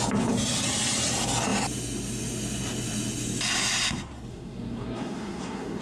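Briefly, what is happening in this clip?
Gas cutting torch with a steady hissing flame, cutting metal, after a few sharp metal clicks.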